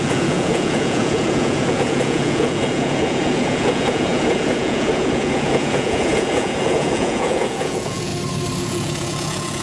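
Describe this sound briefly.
A diesel-hauled passenger train climbing slowly on a steep gradient: the coaches and wheels run past on the rails over a steady low engine hum.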